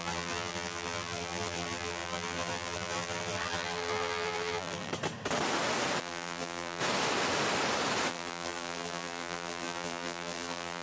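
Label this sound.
dragster engine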